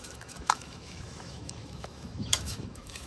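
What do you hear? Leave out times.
Scattered light clicks and taps from handling screen mesh and spline along a metal window-screen frame while lining up the mesh.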